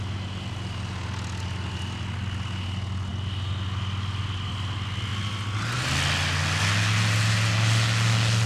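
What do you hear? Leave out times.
ICP Savannah S ultralight's propeller engine running.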